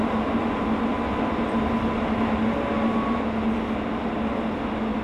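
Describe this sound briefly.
Inside a Hokuso 7300-series electric train car, above its Toyo GTO-thyristor inverter, running at speed: a steady hum and dense wheel-and-motor running noise.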